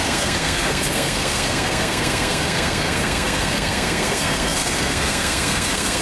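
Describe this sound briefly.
Empty steel coal hopper cars of a freight train rolling past close by, their wheels running on the rails in a steady, loud noise.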